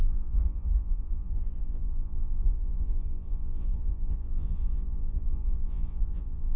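Steady low rumble inside a BMW 7 Series' cabin as it drives slowly over a rutted, refrozen icy road, with a few faint clicks in the second half.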